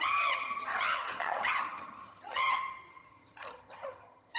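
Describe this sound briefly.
Chimpanzees screaming in a fight.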